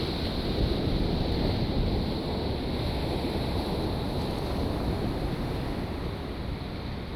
Taitung County, Taiwan - Sound of the waves
Sound of the waves, At the seaside